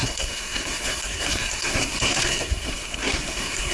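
Mountain bike rolling over a dirt trail: a low rumble of tyres on the earth with many irregular small clicks and rattles from the bike.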